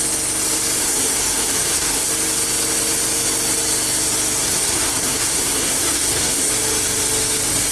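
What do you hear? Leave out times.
Homemade band sawmill running steadily under load, its small petrol engine driving the band blade as it cuts along a spruce log.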